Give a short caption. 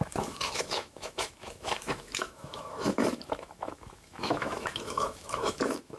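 Close-miked eating: chewing, biting and lip-smacking through mouthfuls of curry rice, a run of irregular wet clicks and smacks with an occasional crunch.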